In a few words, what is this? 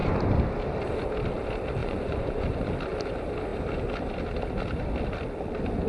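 wind noise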